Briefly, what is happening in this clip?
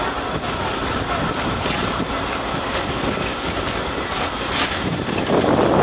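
A small steam tank locomotive moving slowly past with steam hissing.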